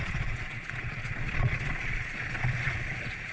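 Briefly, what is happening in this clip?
Mountain bike rolling over a rough trail: a steady rumble with frequent knocks and jolts.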